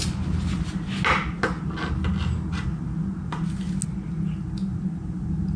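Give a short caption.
Aerosol spray paint can sprayed in short bursts: a few early on.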